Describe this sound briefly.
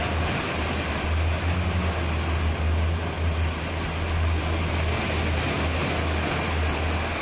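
Small waves washing onto a sandy beach, a steady surf hiss, over a constant low rumble.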